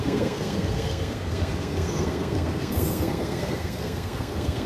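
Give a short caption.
Indian Railways passenger coaches rolling past close by: a steady rumble of wheels on the rails.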